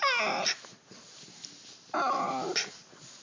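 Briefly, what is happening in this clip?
West Highland white terrier whining.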